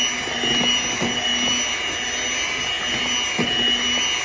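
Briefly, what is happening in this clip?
Electric hand mixer running steadily, its beaters whirring through a thick avocado and cream mixture in a plastic tub, with a few light knocks as the beaters touch the tub.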